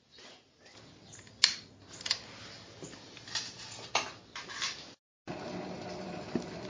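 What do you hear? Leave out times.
Paper and cardboard rustling and crackling in a coal forge as the fire is lit, with scattered sharp clicks.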